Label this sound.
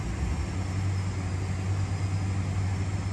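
airplane cabin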